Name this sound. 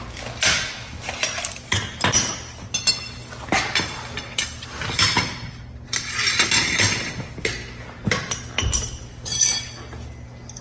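gas torch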